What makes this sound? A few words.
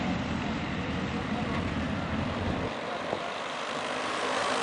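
go-kart engine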